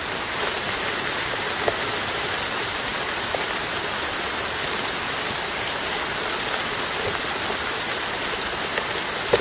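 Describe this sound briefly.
Steady rain falling in a storm, an even hiss, with a few sharp drip-like ticks.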